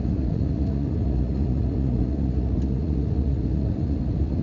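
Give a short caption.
Steady low rumble of an airliner cabin in flight, engine and airflow noise heard from a window seat as the plane descends toward landing.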